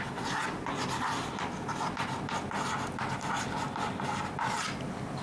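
Chalk writing on a chalkboard: a quick run of short taps and scratches as the letters are stroked out, stopping about four and a half seconds in.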